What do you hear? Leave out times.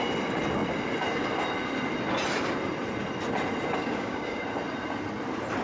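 Coal hopper wagons rolling past close by: steady wheel and rail noise with scattered clicks from the wheels over the rail joints and thin, steady high-pitched wheel squeal.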